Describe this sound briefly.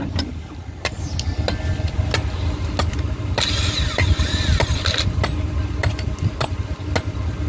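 A steady low rumble with many scattered sharp clicks and light knocks.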